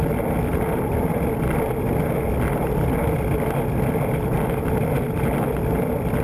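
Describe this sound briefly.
Large urethane skateboard wheels (3DM) rolling fast on coarse asphalt, picked up by a camera mounted right under the board: a steady, unbroken roar with a constant hum underneath.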